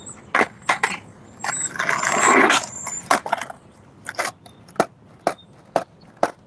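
Freestyle skateboard clacking on hard ground: a few sharp knocks, a short rolling scrape about one and a half seconds in, then single knocks about every half second near the end.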